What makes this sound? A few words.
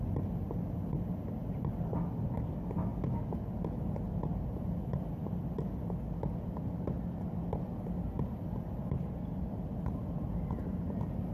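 soccer ball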